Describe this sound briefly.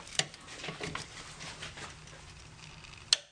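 Ratchet with a 13 mm deep socket clicking and clinking on metal while loosening a brake master cylinder mounting bolt.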